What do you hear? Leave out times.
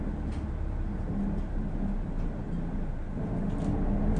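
A 2003 Hino Blue Ribbon City KL-HU2PREA diesel city bus running, heard from inside the cabin.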